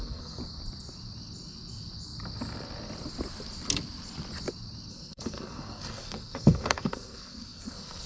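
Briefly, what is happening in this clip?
Steady high-pitched chorus of insects chirring in riverside grass, with scattered clicks and knocks from fishing gear handled on a plastic kayak hull.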